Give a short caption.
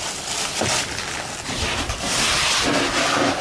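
Soft rubbing and rustling of a hand stroking a cat's fur close to the microphone.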